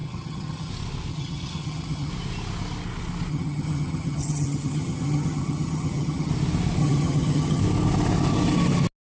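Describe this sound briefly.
Diesel locomotive of a passenger train approaching on the track, its engine hum growing steadily louder.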